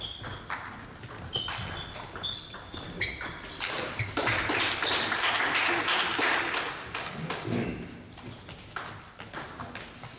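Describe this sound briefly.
Table tennis balls clicking off bats and tables in a large echoing sports hall, with several matches going on, short high squeaks of shoes on the gym floor, and voices.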